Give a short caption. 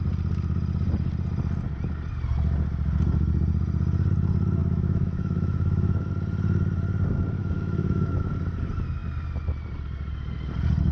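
Royal Enfield Interceptor 650's parallel-twin engine running as the bike rides a rough dirt trail, easing off a few times. Scattered knocks and clatter come from the bike going over stones and ruts.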